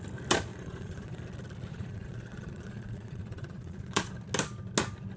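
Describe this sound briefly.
Two Beyblade Burst tops, Caynox C3 4Flow Bearing and Cognite C3 6Meteor Trans, spinning in a plastic stadium: a steady whir runs under sharp clacks as they knock together.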